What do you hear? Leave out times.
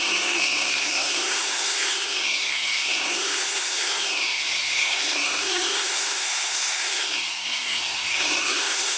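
Corded electric drill boring a long bit down into a laminated timber keel.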